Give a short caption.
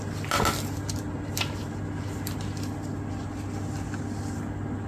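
Light handling noises on a work surface.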